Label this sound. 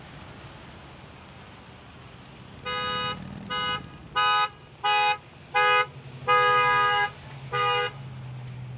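car horn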